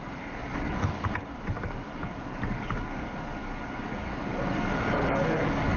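Steady background rumble and hiss, growing slightly louder in the second half, with a few faint clicks.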